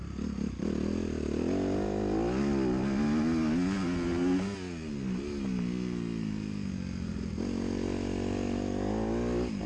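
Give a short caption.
Motocross dirt bike engine revving hard under a rider on a dirt track. The pitch climbs and drops over and over as the rider accelerates, shifts and rolls off the throttle.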